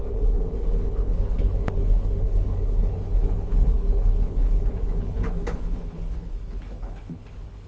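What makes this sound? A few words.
elevator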